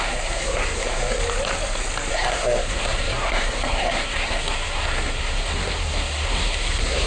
clervaux, fountain
A water fountain at the beginning of the towns small traffic free zone. The sound of the water and children running around, screaming in local tongue and playing catch me.
Recorded in the early evening on a warm windy summer day.
Clervaux, Springbrunnen
Ein Springbrunnen am Beginn der Fußgängerzone der Stadt. Das Geräusch von Wasser und rennenden Kindern, im lokalen Dialekt rufend und Fangen spielend. Aufgenommen am frühen Abend an einem warmen windigen Sommertag.
Clervaux, jet d’eau
Une fontaine qui crache son jet à l’entrée de la zone piétonne de la ville. Le bruit de l’eau et des enfants qui courent, s’interpellent dans le dialecte local et jouent au chat et à la souris. Enregistré tôt le matin, un jour d’été chaud et venteux.
Projekt - Klangraum Our - topographic field recordings, sound objects and social ambiences